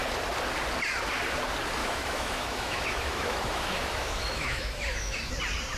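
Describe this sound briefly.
Small birds chirping and trilling in quick runs.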